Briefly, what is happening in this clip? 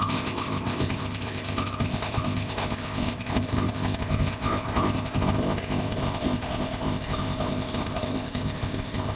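Volvo VNL semi truck's diesel engine idling loud and steady just after a cold start.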